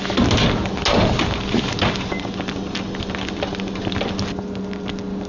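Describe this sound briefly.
A few dull knocks in a kitchen.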